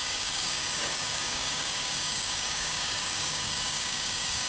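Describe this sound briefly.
Electric dog clippers running steadily.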